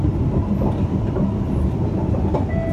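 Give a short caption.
Singapore MRT C651 train running steadily, heard from inside the carriage: a continuous rumble of wheels on track with a faint steady whine.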